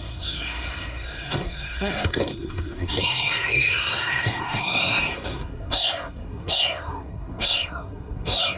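Domestic cats and kittens meowing across several short takes: high, squeaky kitten cries, a long drawn-out meow, then five short meows about a second apart, each rising and falling in pitch.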